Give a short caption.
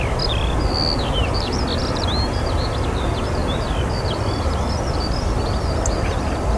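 Small birds chirping and singing rapidly and without a break over a steady low outdoor rumble.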